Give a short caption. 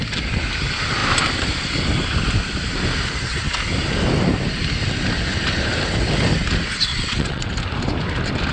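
Wind buffeting a GoPro's microphone as a downhill mountain bike runs fast down a dirt trail, with tyre rumble and frequent short knocks and rattles from the bike over bumps.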